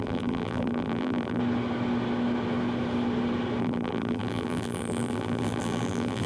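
Microwave oven running: a steady electrical hum with the whirr of its fan, the low hum growing louder near the end.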